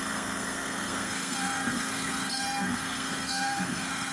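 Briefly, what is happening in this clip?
Makita trim router on a Shapeoko XXL CNC running steadily as it mills shallow holes in an MDF waste board.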